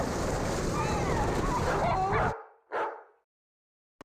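Rush of wind and water on an action-camera microphone as a tube is towed fast over a lake, with girls laughing and squealing over it. The sound drops away about two and a half seconds in, with one short burst just after, then silence.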